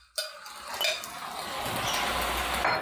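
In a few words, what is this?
spoon and pan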